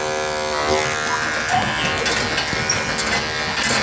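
Cordless electric pet clipper running steadily as it shaves matted fur from between a dog's paw pads. There is a brief knock near the end.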